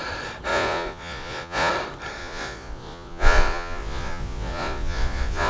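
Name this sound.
breathing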